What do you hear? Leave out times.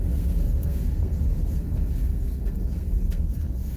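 Steady low rumble of a moving vehicle's engine and tyres.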